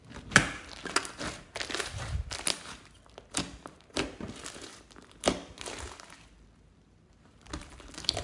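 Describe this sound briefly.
Hands kneading and squeezing a large mass of slime mixed with foam beads.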